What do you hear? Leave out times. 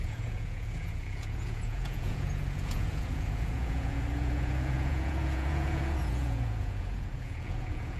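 Inside a matatu minibus moving through city traffic: steady low engine and road rumble.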